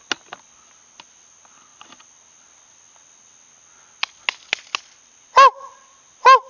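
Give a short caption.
Steady high trill of crickets.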